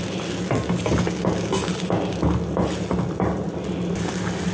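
Thick onion paste sizzling and bubbling in hot oil in a stainless steel kadai as a wooden spatula stirs it, with short pops two or three times a second. The paste is boiling down and thickening, with the oil separating at the sides.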